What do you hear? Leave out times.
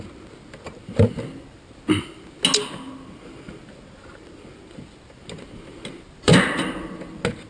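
Tools, a spray can and rags being handled in a plastic bucket: a series of separate knocks and clinks.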